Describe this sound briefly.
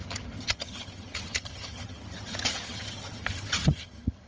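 Pruning shears snipping at irregular intervals as orange stems are clipped, with brief rustling of leaves and grass between the faint, sharp clicks.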